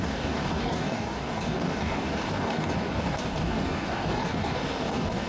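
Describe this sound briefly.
Passenger express train passing at speed, its coach wheels clattering over the rail joints in a steady clickety-clack rumble.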